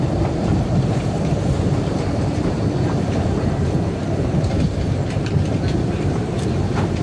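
Storm wind buffeting the microphone: a loud, steady low rumble, with scattered light taps and clicks.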